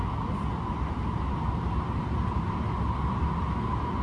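Steady running noise inside the passenger cabin of a JR West 223 series electric train under way: a deep rumble of wheels on track with a steady mid-pitched hum above it.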